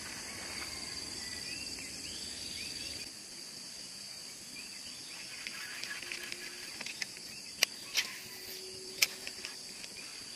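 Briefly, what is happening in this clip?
Insects chirring steadily at a high pitch, with patches of busier chirping, and a few sharp clicks scattered through.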